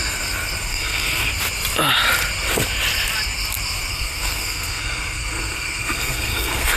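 Steady night chorus of crickets and other insects, with several unbroken high trills. About two seconds in comes a brief louder sound that falls in pitch, followed by a couple of sharp clicks from handling.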